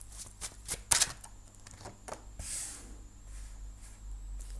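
Tarot deck shuffled by hand: a fast run of sharp card clicks for about a second and a half, then sparser, softer card handling as cards are laid on the table.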